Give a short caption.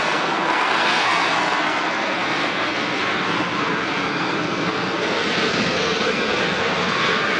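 The Rolls-Royce Pegasus turbofan of an AV-8B Harrier II jump jet in slow hovering flight.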